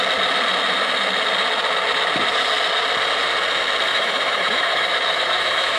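Radio-controlled scale model truck driving, its drive making a steady mechanical running sound at an even level.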